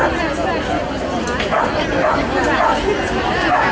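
Indistinct chatter of several voices, with a few short, louder sounds in the second half.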